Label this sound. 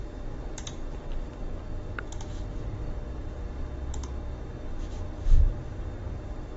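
computer mouse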